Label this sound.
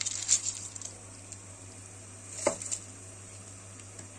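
cooking pot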